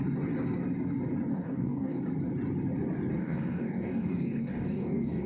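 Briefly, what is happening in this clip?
Corn flakes extrusion production line machinery running: a steady, dense mechanical rumble and hum.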